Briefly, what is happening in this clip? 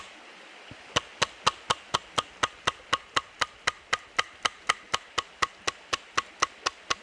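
A wooden baton knocking on the back of a Leatherman multitool blade to split a green grand fir stick: a few scattered knocks.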